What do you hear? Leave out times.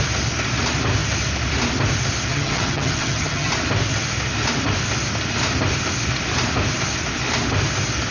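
Ecosystem Quick 76 film laminator running with its automatic sheet feeder, a steady machine hum broken by regular, evenly spaced clicks as sheets are picked and fed.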